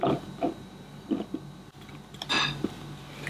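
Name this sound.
hand mixer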